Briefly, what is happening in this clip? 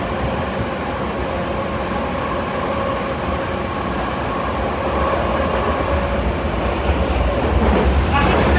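Toei Mita Line 6500 series train running, heard inside the passenger car.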